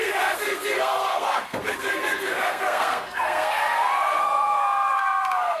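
A football team shouting together in a huddle: many young men's voices yelling at once, building into a long, held group yell from about three seconds in that falls off in pitch at the end.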